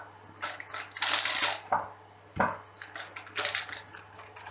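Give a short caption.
Plastic zipper bag crinkling in short, scattered bursts as tomato slices are tipped into it and the bag is handled.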